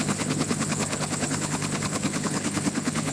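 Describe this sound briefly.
Bell UH-1 Huey helicopter on the ground running up.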